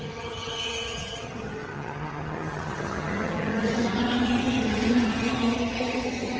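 Two-stroke engines of junior racing karts running on the circuit. Their pitch drops about one and a half seconds in as they come off the throttle, then rises again as they accelerate.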